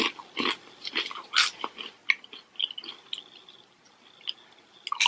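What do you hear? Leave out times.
Close-up crunching and chewing of a crispy fried chicken wonton.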